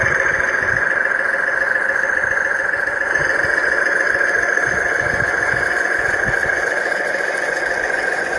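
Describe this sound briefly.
Sampled British Class 37 "growler" diesel engine sound played through the onboard loudspeaker of a radio-controlled G-scale model locomotive as it runs.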